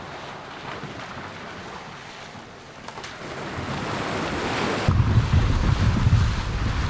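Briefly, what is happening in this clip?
Toyota hatchback driving through muddy puddles on a dirt road, its tyres splashing and throwing up water.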